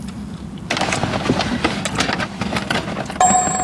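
Close-up chewing of mouthfuls of doughnut: soft, irregular wet clicks and smacks starting about a second in, over a low steady hum. A faint steady tone joins near the end.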